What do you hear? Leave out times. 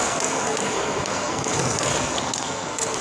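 Badminton play in a reverberant sports hall.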